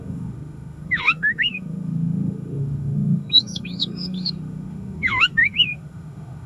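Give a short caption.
Oriental magpie-robin (kacer) singing: a varied string of short, sharp whistled notes and quick falling sweeps, with a couple of rapid runs of repeated notes. A faint low hum sits underneath.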